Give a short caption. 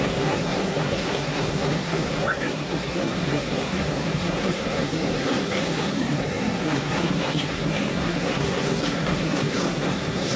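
A steady, loud mechanical hum and rush, as from a running fan or blower motor.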